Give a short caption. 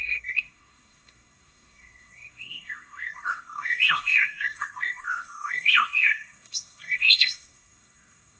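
White-rumped shama singing: a varied string of rich whistled phrases in runs with short pauses.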